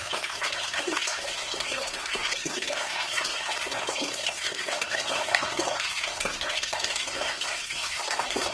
Sound effects > Natural elements and explosions
Stream of water from a fountain located in Piemonte, Italy. Recorded using a Zoom H4N.
water, splash